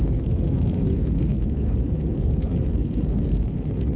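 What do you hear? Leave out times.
Cabin noise inside an Airbus A320 in climb: a steady low rumble of the jet engines and the air rushing past the fuselage.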